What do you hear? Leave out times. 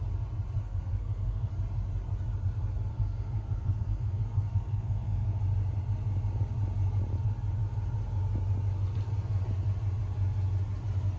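Chevrolet 396 big-block V8, fitted with headers and dual exhaust, idling steadily with a low, even drone.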